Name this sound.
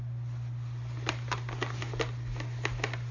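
plastic toy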